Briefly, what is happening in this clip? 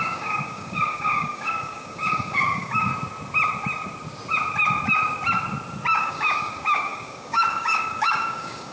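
Drever hound baying on the track of a roe deer.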